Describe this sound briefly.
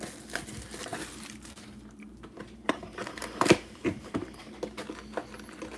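Plastic wrap crinkling and tearing, with cardboard rustles and a few sharp clicks, as a sealed Panini Prizm baseball card box is unwrapped and its lid opened.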